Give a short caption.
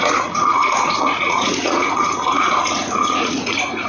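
Liquid trickling through a funnel into a plastic bottle, a steady watery pour.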